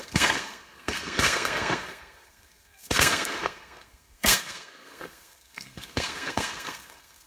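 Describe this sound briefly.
A string of shotgun shots at driven partridges.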